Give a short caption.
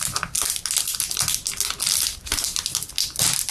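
Cellophane shrink-wrap on a perfume box crinkling and tearing as it is peeled off by hand. A few faint clicks come first.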